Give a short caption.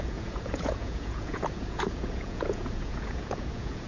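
Canal water lapping.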